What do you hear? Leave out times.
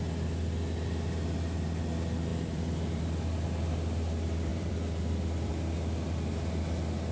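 A propeller aircraft's engine and propeller running steadily: a loud, deep, even drone with several steady higher tones stacked above it.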